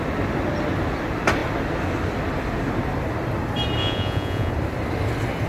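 Steady city street noise with a low traffic rumble. A single sharp click comes about a second in, and a brief high-pitched squeal about three and a half seconds in.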